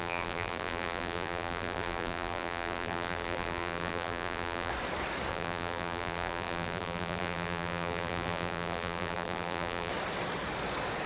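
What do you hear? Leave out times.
Steady rush of flowing river water, with the low rumble of a Canadian Pacific GE ES44AC diesel locomotive working slowly across a steel trestle bridge underneath it.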